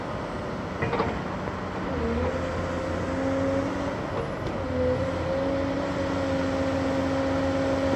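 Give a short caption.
Excavator-mounted Movax vibratory hammer vibrating a steel AZ14-770 sheet pile down into sand, a steady machine hum with two held tones.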